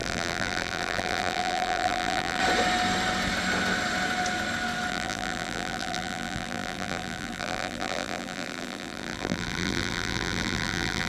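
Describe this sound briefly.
Praga V3S truck's air-cooled Tatra 912 inline-six diesel engine running as the log-laden truck drives, its tone shifting abruptly a few times.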